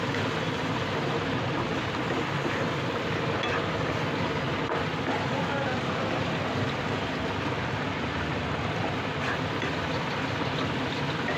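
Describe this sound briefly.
Spatula stirring and scraping a thick coconut-and-sugar barfi mixture in a non-stick kadhai over the gas flame. A steady frying hiss runs under it, with a few sharp taps of the spatula against the pan. The mixture is coming together into a firm mass, the sign that the barfi filling is nearly done.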